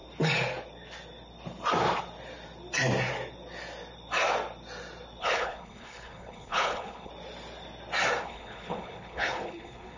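A man breathing hard after a strenuous exercise set. Deep gasping breaths come about every second and a bit, loudest at the start and growing softer as he recovers.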